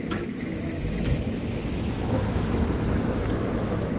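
Motor vehicle engine running steadily nearby: a low, even rumble with a faint hum.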